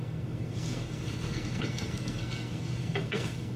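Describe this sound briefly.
A vase knocking against a glass-topped table.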